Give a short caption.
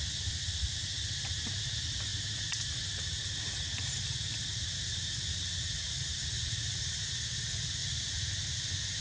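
Steady, even drone of an insect chorus, with a few brief sharp clicks.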